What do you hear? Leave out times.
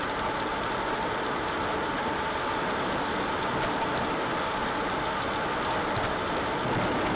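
Steady road and wind noise of a moving car as picked up by a dash camera.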